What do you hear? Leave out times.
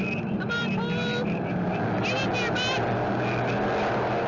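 A pack of dirt-track stock cars racing together on a dirt oval, their many engines running hard at once in one steady, loud din.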